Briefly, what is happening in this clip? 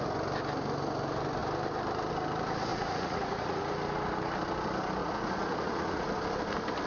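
Go-kart engine running at speed, its pitch gently rising and falling as the revs change through the corners.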